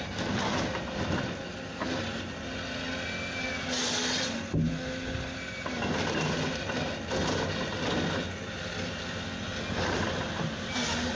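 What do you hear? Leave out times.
John Deere forestry harvester's diesel engine and hydraulics running steadily while the harvester head grips and processes pine trees.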